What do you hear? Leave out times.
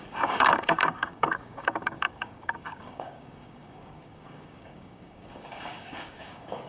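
A quick cluster of sharp knocks and clicks.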